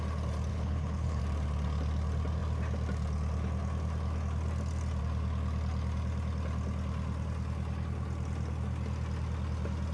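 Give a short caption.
International Harvester TD-9 crawler dozer's diesel engine running steadily as the dozer travels, a low, even drone with no change in pace.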